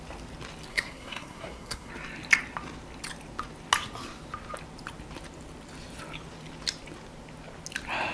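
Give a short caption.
Close-miked eating sounds of spicy beef soup (yukgaejang) with rice: wet chewing and small mouth clicks throughout.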